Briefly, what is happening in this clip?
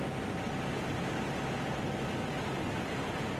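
Inside the cabin of a Squirrel 2 twin-engine helicopter in flight: a loud, steady drone of rotor and turbines.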